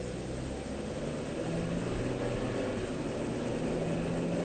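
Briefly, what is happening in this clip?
Car pulling away from a standstill, heard from inside the cabin.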